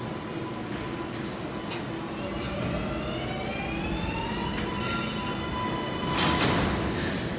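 Kawasaki R142A subway train pulling out of the station: its traction motors give a rising whine as it picks up speed over a steady rail rumble. About six and a half seconds in there is a brief loud clank, and a smaller click near the end.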